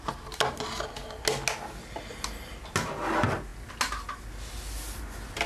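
Handling noise: a plastic power adapter, its cord and the multimeter's test leads being picked up, moved and set down on a wooden table, a run of irregular clicks and knocks with short scrapes.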